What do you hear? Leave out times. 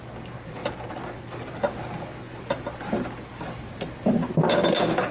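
Hand weaving on a small tapestry loom: scattered light ticks and taps as a flat wooden stick and yarn are worked through the taut warp threads.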